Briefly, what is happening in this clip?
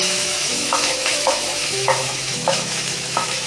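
Sliced shallots, green chillies and garlic sizzling as they go into hot coconut oil in a kadai. The hiss starts suddenly and holds.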